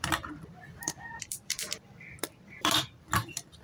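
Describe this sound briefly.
Hobby nippers snipping parts off a white plastic model-kit sprue, and the plastic parts clicking as they are handled and fitted together. The result is a run of many sharp, irregular clicks and snaps.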